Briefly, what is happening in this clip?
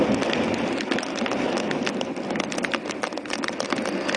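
Driving rain and hurricane-force wind beating against a car, heard from inside. The noise swells with the gusts, and raindrops tick sharply on the glass.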